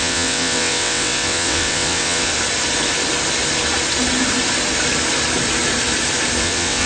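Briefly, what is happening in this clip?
Brastemp 14 kg top-load washing machine filling: water pours in from the rim around the drum onto a load of jeans, making a steady splashing hiss.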